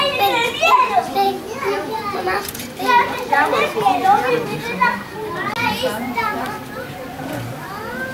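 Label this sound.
children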